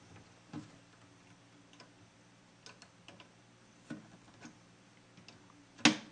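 Scattered small clicks and taps of hands handling a capacitor's wire leads and parts against the metal chassis of a tube radio receiver, about ten in all, with one sharper, louder click near the end.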